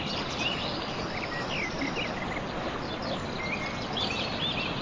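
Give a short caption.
Several birds singing and chirping in quick runs of short notes over the steady rush of a river.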